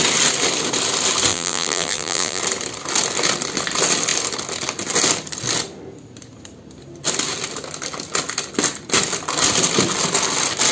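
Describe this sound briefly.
Thin clear plastic bag crinkling as it is handled and worked open. The crinkling comes in spells.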